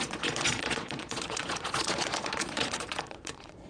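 Chocolate chips shaken from a crinkling plastic bag, many small clicks as they scatter onto cookies in a glass baking dish; it stops a little over three seconds in.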